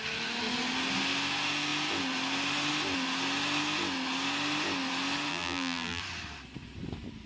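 Big-block V8 car engine revving hard while the tires squeal, the engine pitch climbing and then dipping briefly about once a second. Near the end the tire squeal fades and the engine drops to a low rumble.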